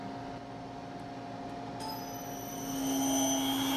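A three-phase spindle motor run from a VFD starts forward on an M3 command. A steady hum gives way about two seconds in to high whining tones as the motor spins up, growing louder over the next second and then holding steady.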